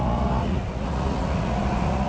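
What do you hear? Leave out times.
Honda CB650R's 649 cc inline-four engine accelerating hard.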